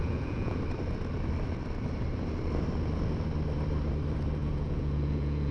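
Kawasaki GTR1000 (Concours) motorcycle's inline-four engine running at steady road speed, with wind rushing past the bike-mounted microphone. About halfway through, the engine note settles into a steadier, more distinct hum.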